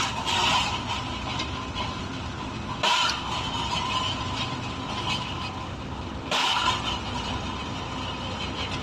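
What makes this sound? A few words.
pile driver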